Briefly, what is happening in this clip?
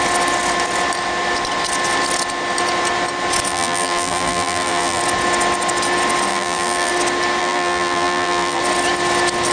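Steady machine whine made of several fixed, even pitches, over faint scraping and clicking as rusty washing-machine motor parts are handled.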